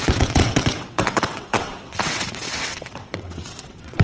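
Fireworks going off: a rapid run of sharp cracks and pops, thickest in the first two seconds and thinning out, then a single deep boom near the end.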